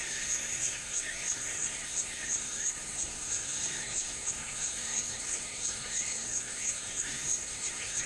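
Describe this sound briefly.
Countryside summer morning ambience.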